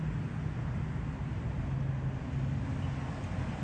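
Steady road traffic: passing cars' engine hum and tyre noise on a wet road.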